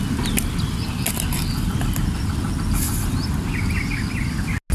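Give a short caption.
Outdoor ambience with a steady low rumble.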